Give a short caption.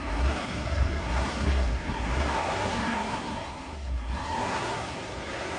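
Volvo S60 D5's five-cylinder turbodiesel engine running just after starting, heard with the bonnet open.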